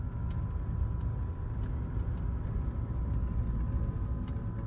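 Van's engine and tyres giving a steady low rumble, heard from inside the cab while driving along a road, with a faint steady whine and a few light ticks over it.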